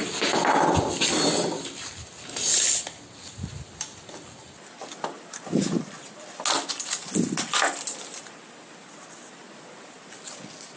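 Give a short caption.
Steel plates and tools knocking and clinking as they are handled on a wooden workbench.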